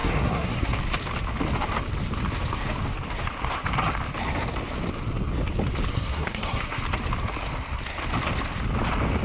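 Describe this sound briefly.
Wind buffeting an action camera's microphone on a fast mountain-bike descent, over the steady rolling noise of the tyres on a rough trail, with frequent short knocks and rattles from the bike going over bumps.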